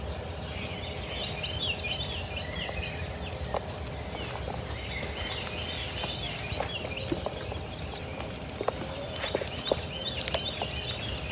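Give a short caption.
Birds singing faintly, short chirping phrases repeated again and again, over a low steady background hum.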